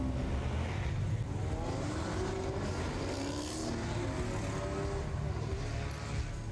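Several performance car engines running and revving as the cars pull away at low speed, their exhaust notes rising and falling in pitch and overlapping.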